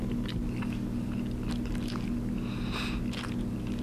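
Close-miked chewing of a first bite of breaded chicken topped with cheese and pizza sauce: scattered small wet clicks and crunches, with a short hissy smack about three seconds in, over a steady low hum.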